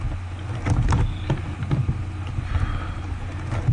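Steady low background rumble and hum with a few faint clicks about a second in.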